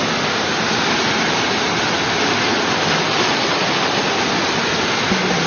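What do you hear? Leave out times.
Steady rain falling on trees and a concrete rooftop, an even, unbroken hiss.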